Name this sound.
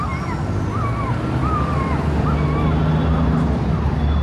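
street traffic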